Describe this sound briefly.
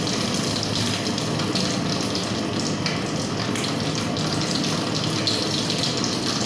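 Hose-fed gas blowtorch burning steadily: a continuous rushing hiss with a faint crackle.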